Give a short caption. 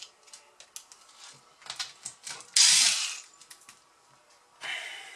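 Corded electric screwdriver running in short bursts as it backs screws out of a laptop's plastic bottom case.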